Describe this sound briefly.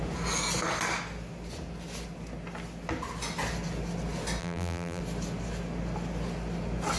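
Irregular knocks and clicks of a kitchen knife on a cutting board as vegetables are sliced.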